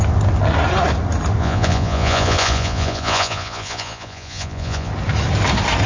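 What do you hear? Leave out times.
Handling noise: rustles and metal clicks as a folding stainless-steel backpacking wood stove is taken out of its zippered pouch and handled.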